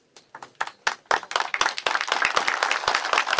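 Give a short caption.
Audience applauding.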